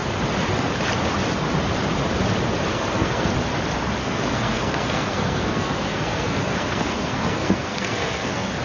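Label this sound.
rapids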